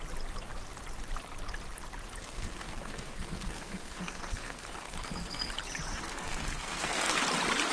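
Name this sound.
stream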